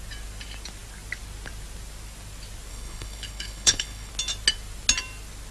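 Knives and forks clinking and scraping on china plates as several people eat, faint at first, then a run of sharper, ringing clinks in the second half.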